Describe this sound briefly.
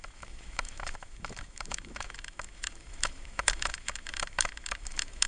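Bicycle tyres rolling over a crushed-stone path, crackling and crunching, with wind rumbling on the microphone.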